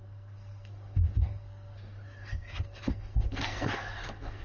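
A few soft thumps, footsteps on carpet, then rustling and knocking as a child's school backpack is picked up off the floor, starting about three and a half seconds in.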